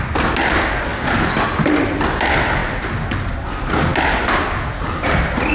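Squash ball being hit back and forth in a rally: sharp smacks of rackets striking the ball and the ball hitting the court walls, about one every second, with short shoe squeaks on the court floor between them.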